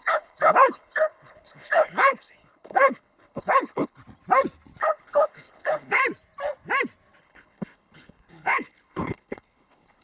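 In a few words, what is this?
dog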